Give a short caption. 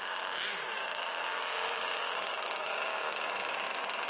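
Small two-stroke model boat engine running loud and high-pitched.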